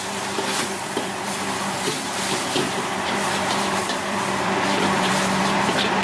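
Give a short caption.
Food sizzling in a hot pan while being stirred, with frequent sharp clicks of a metal utensil against the pan. A steady low hum runs underneath.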